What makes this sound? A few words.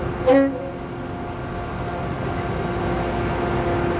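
passenger train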